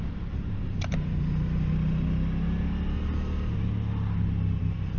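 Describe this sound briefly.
Motorcycle engine running steadily at riding speed, with wind rush on the bike-mounted microphone.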